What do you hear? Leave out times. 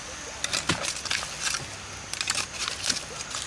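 Lumps of charcoal clinking and knocking against each other as they are stacked by hand over a small twig fire, in irregular sharp clicks.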